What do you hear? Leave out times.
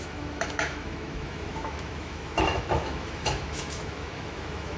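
A spatula scraping and tapping masala out of a pan into a steel mixer-grinder jar.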